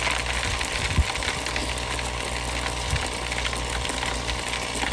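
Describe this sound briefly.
Vibratory ore feed hopper running: a steady mechanical hum under a continuous crackling rattle of crushed rock shaking down the feed chute and spilling into a plastic bucket.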